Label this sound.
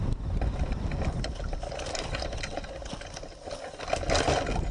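wind and footsteps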